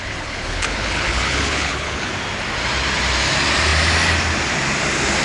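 Street traffic, with a vehicle passing close by: its tyre and engine noise swells to a peak about midway and then eases. A single sharp click comes about half a second in.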